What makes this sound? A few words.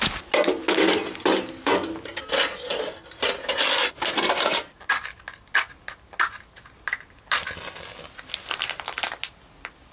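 handling noise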